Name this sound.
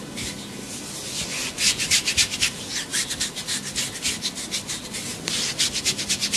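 head massage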